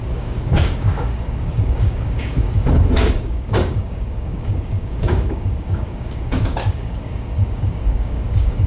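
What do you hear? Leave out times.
A run of separate sharp knocks and clicks, like doors or cupboards being handled.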